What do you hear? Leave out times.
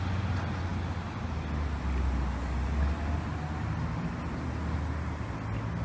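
Steady city traffic noise with a low engine rumble.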